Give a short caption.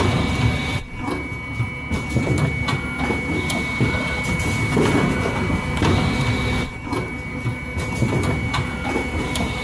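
Automatic cup-mask production line running, with clattering stations and pneumatic actuators working over a steady high whine.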